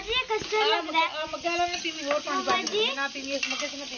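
Potato chips deep-frying in hot oil with a steady sizzle, under a high-pitched voice babbling without clear words. A wire whisk stirs kadhi batter in an aluminium pot.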